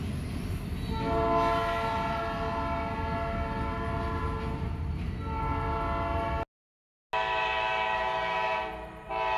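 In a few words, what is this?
train horn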